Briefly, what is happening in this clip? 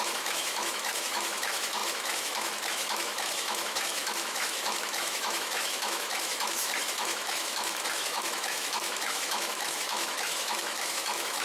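DXDC15A coffee bag packing machine running at production speed: a steady, fast mechanical clatter of many small clicks and rattles from its moving parts.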